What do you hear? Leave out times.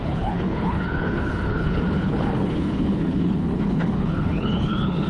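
Steel roller coaster train running along its track at speed: a loud, steady rumble of wheels on the rails.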